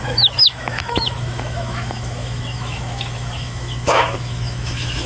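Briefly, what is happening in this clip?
Young chicks peeping in a brooder: runs of short, high chirps through the whole stretch.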